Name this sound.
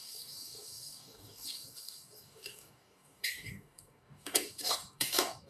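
frying pan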